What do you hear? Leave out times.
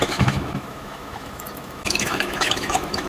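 A knife cutting through green lemons, with knocks of the blade on a wooden plate.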